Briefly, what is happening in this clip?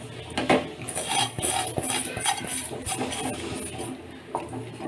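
Steel ladle stirring semolina into boiling water in a large metal pan, scraping and clinking against the pan, with a few sharp metal-on-metal knocks spread through.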